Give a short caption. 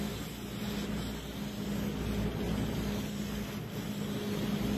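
Compressed-air paint spray gun with a cup hissing steadily as it sprays paint, over a steady low hum.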